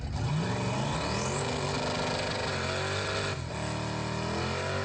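Twin-turbocharged SN95 Mustang's engine revving hard while the car stays put at the line doing a burnout, the rear tyres spinning. The revs climb for about three seconds, dip briefly about three and a half seconds in, then hold high, with a loud hiss over the engine.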